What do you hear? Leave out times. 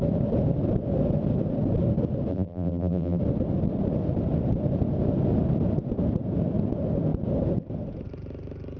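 A skiff's outboard motor running steadily at speed with heavy wind buffeting the microphone.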